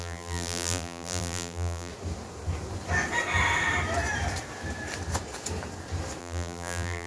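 A rooster crowing once, about three seconds in, with fainter calls near the end. Rustling paper and small clicks come from sheets and a plastic file fastener being handled.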